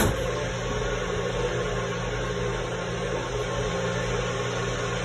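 A steady low mechanical hum with a hiss over it, like a motor or fan unit running, with a short knock right at the start.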